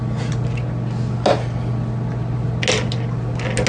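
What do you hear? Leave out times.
Scattered sharp clicks and taps on a hard surface, about half a dozen.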